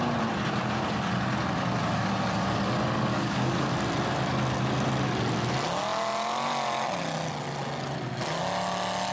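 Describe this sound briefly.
Engine of a lifted Ford F-350 mega mud truck running through its bull-horn exhaust stacks, revving up and down as it drives through the mud, its pitch rising and falling several times.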